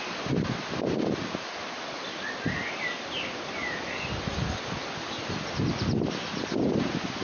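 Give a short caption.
Leaves and grass rustling in irregular bursts.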